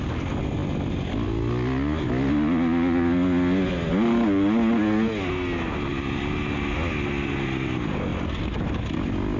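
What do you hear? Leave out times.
Motocross dirt bike engine heard close up from onboard, revving hard with its pitch rising and falling again and again as the rider goes up through the gears and backs off for corners.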